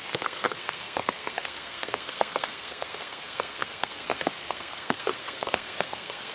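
Rain falling: a steady hiss with irregular sharp drop hits close by, several a second.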